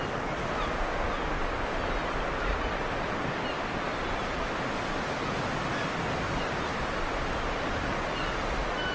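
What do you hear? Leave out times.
Baltic Sea surf washing steadily onto the beach.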